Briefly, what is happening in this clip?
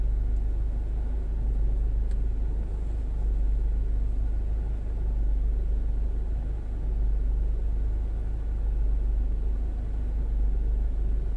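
Car engine and road rumble heard inside the cabin. A steady low hum while the car is held in queued traffic.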